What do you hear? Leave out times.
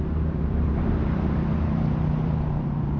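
Low, steady drone of a passing motor vehicle's engine over a rumble of traffic.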